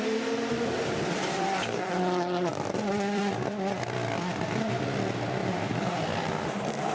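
Toyota GR Yaris Rally1 rally car's turbocharged four-cylinder engine pulling hard on a stage, rising in pitch and dropping back again and again as it changes gear and lifts for corners.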